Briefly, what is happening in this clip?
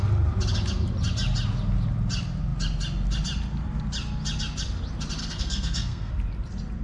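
A mother cat and her kittens eating meat from a plate.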